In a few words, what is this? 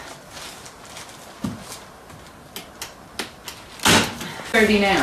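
staple gun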